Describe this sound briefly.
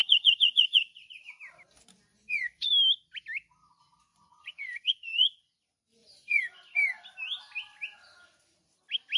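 Common iora (cipoh) singing vigorously.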